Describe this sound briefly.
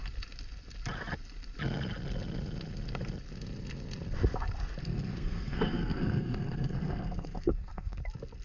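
Underwater sound on a reef, heard through a camera housing: a constant crackle of sharp clicks over a low rumble of moving water.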